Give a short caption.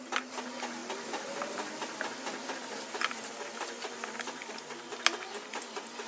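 Small metal clicks, taps and scrapes of hand tools and alternator parts being handled on a workbench, with a few sharper ticks scattered through.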